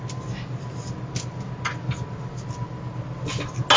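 Spatula scraping frosting off the sides of a stainless steel stand-mixer bowl: scattered light scrapes and ticks, then one sharp clank of the spatula against the metal near the end.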